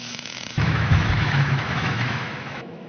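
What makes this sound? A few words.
welder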